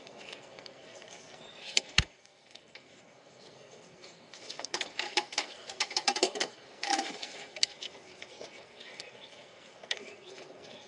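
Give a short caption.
Pliers working a spring squeeze clamp off a power steering return hose on the pump: scattered metallic clicks and knocks.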